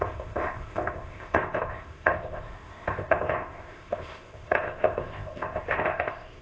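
Metal muffin tin clanking and knocking on the table as puff pastry rounds are pressed into its cups: a dozen or so irregular knocks, each with a short ring.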